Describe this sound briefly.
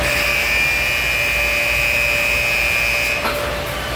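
Belanger/MacNeil car wash tunnel equipment running: water spraying and cloth wrap brushes turning, over a steady motor hum.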